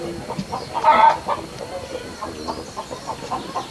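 A chicken calling once, loud and short in two quick parts about a second in, over faint scattered chirping in the background.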